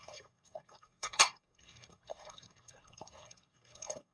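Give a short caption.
Dishes being washed by hand in a plastic basin in a sink: water splashing and dripping, with glasses and dishes clinking at irregular moments.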